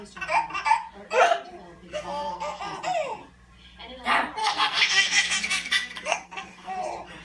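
A woman and a baby laughing, with the loudest bouts at the start and again around the middle, and short higher squeals in between.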